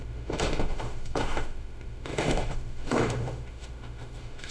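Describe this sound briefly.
Craft knife scratching and slicing through the seal of a sealed trading-card box, with several sharp knocks and clicks as the box is handled and pulled open.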